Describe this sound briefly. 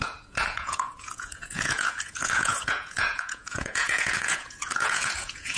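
Close-miked eating sounds.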